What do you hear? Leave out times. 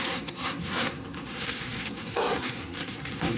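Crumpled newspaper rustling and crinkling under the hands as a paper tail is pressed on and taped, with scattered short handling noises.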